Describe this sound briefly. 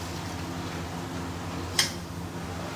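Wooden spatula knocking and scraping against a steel kadai while stirring a simmering curry, about six sharp knocks, over a steady low mechanical hum.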